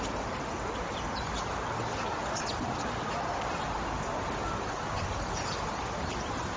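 Steady outdoor background hiss with scattered faint, short, high clicks at irregular intervals.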